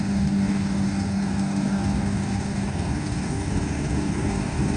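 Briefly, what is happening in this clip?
Massey Ferguson 9540 combine running steadily under load while harvesting soybeans: an engine and threshing drone with an even hiss.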